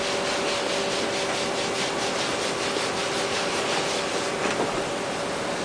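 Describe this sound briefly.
Hands rubbing and kneading a toddler's back and shoulders through a fleece top, making a faint, even brushing of skin on fabric with soft repeated strokes.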